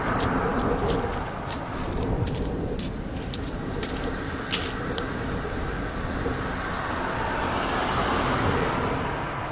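Metal coins clinking in quick, irregular succession as they drop into a cloth cap, with one loud clink about four and a half seconds in. A steady low background noise runs underneath.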